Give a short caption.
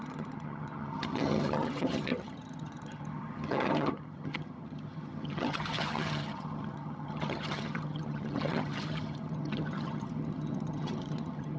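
Water sloshing and splashing around a kayak over a steady wind hiss.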